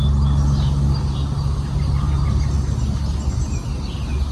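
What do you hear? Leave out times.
Backyard ambience: a steady low hum runs underneath while small birds chirp.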